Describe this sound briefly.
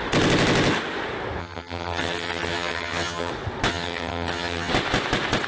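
Machine-gun fire in repeated long bursts, with short pauses between them.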